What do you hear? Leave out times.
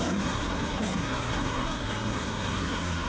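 Beta RR enduro motorcycle engine revving up and down again and again as it is ridden along a muddy trail.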